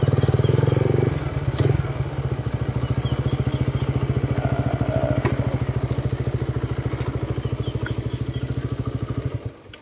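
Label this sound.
motorcycle engine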